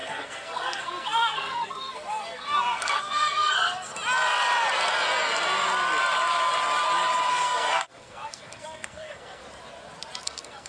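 Sideline crowd of players and spectators shouting and calling out. About three and a half seconds in it swells into a loud, sustained cheer with long held yells, which cuts off suddenly about seven and a half seconds in, leaving quieter voices.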